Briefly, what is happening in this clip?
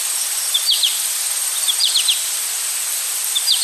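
Insects chirping: a steady high-pitched buzz with faint fast ticking.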